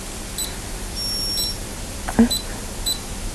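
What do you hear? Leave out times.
Touchscreen of a Brother Innov-is M280D sewing and embroidery machine beeping with each key press as letters are typed: about a dozen short, high, faint beeps at uneven intervals.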